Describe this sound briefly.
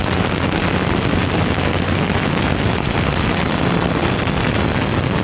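Octocopter's electric motors and propellers droning steadily in flight, heard from the camera on board, with wind buffeting the microphone.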